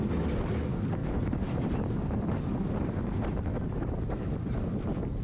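Wind buffeting the microphone over the rumble and clatter of a Zierer steel roller coaster train running along its track.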